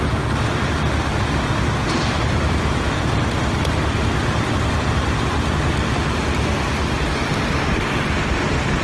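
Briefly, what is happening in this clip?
Electric pedestal fan running, its air blowing onto the microphone as a steady low rumble and rushing noise, with a few sharp clicks from its controls.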